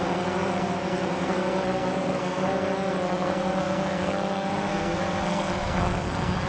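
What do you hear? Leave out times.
Multirotor camera drone's motors and propellers humming steadily and loudly, their pitch shifting slightly now and then.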